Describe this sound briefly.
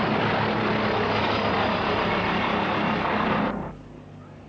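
English Electric Class 40 diesel locomotive climbing a gradient under load, its 16-cylinder engine a loud steady drone with a deep rumble as it passes.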